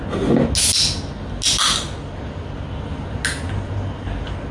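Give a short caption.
A drink can's pull tab cracked open: a sharp double click with a short fizzy hiss, after a brief clatter of the can and utensils against the bowls on the table.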